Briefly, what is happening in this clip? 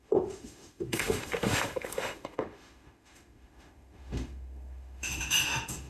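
A metal spoon mixing shredded raw potato and onion with flour and spices in a plastic bowl.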